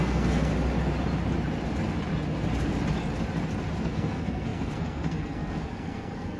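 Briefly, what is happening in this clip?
Volvo B7RLE bus's rear-mounted diesel engine running as the bus drives along, heard from inside the passenger saloon, with light rattles through the body.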